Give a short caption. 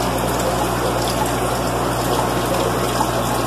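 Aquarium filter water trickling steadily, with a steady low pump hum underneath.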